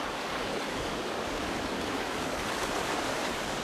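Steady rush of choppy sea and breaking surf, mixed with the wash of a small boat's hull and wake cutting through the waves.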